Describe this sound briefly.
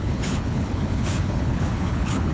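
Aerosol can of white matte primer sprayed in short squirts onto a plastic decoy.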